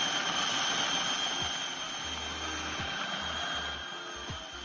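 Electric food processor running, blending soft white cheese with pastrami: a steady motor whir with a high whine, growing steadily quieter.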